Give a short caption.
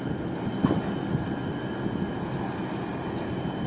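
Steady drone of a boat's engine running, heard from on board, with a few steady tones over a constant hum.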